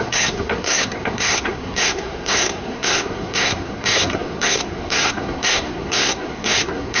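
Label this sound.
ratchet wrench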